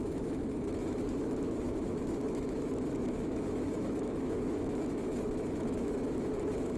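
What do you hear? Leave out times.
Bobby-Car ride-on toy car rolling fast down an asphalt road: a loud, steady rolling noise of its wheels on the tarmac.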